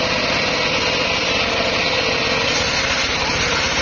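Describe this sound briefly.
Homemade circular sawmill running steadily as its large blade rips a mahogany log lengthwise, the machine's whine and hum continuous.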